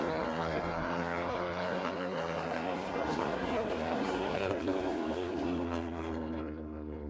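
A formation of propeller-driven aerobatic airplanes passing overhead with a loud, droning engine sound whose pitch slowly drops as they go by. The sound fades near the end as they move away.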